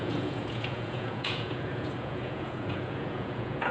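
Chicken sauce simmering in an aluminium pan on an induction cooktop, a steady low sizzle just after a little water has been added. A sharp click comes about one and a half seconds in, and a short knock near the end.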